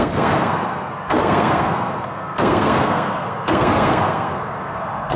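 Five 9mm pistol shots from a Glock 43, fired one-handed at an uneven pace of roughly one a second, each with a long echoing decay off the walls of an indoor range.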